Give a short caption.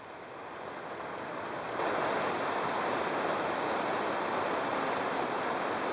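Brief gurgling heard underwater beneath a jitterbug lure.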